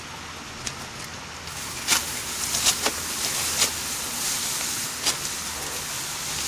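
Ripe rice stalks being cut by hand during harvest: a series of sharp, crisp cuts and snaps of the dry stalks amid rustling, most of them from about two seconds in.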